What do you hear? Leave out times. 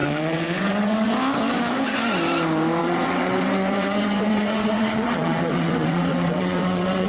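Drag-race cars' engines revving hard and accelerating down the strip, the pitch repeatedly climbing and dropping through the gears, with tyre squeal from the launch and burnout.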